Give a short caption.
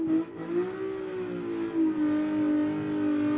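A car's engine held at high revs during a burnout, spinning its tyres.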